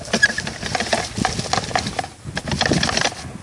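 A hand shaking and handling a model plane's fuel tank after flights: irregular light knocks and rustles, with the little petrol left inside sloshing. It sounds almost empty.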